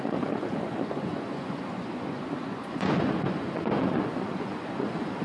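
Aerial firework shells bursting: two sharp booms about two and a half and three and a half seconds in, about a second apart, each followed by a short echoing tail.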